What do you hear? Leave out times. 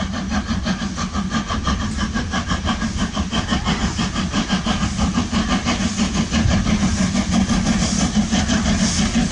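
LMS Jubilee-class three-cylinder 4-6-0 steam locomotive approaching and passing with its train: a steady rhythmic beat with hiss, growing louder to a peak as the engine comes past. The coaches follow with clickety-clack over the rail joints.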